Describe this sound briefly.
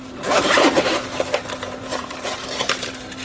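A zippered hard-shell carrying case being unzipped and opened, with a rustle and small clicks from the tools inside.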